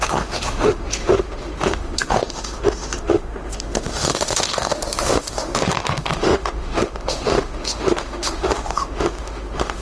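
Close-up crunchy bites and chewing of a clear, brittle, glassy sheet of food, about two crunches a second, with a longer crackling break about halfway through.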